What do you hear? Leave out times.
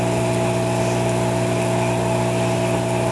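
Steady low electrical hum made of several fixed tones.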